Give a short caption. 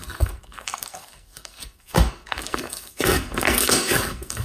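Hands squeezing, pressing and folding a large glossy slime mixed with clay, making irregular sticky crackles and pops in clusters, with short pauses between squeezes.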